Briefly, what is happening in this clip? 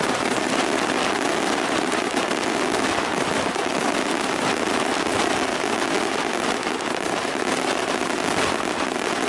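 Aerial fireworks display in a dense, unbroken barrage of bangs and crackling, so rapid they run together.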